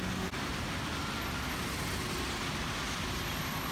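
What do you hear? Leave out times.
City road traffic: a steady noise of passing cars and buses.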